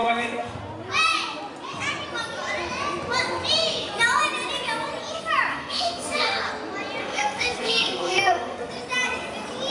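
Many children's voices at once: high-pitched chatter, calls and squeals overlapping, in a large hall.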